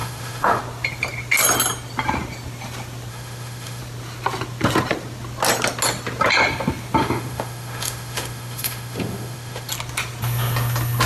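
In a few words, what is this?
cordless driver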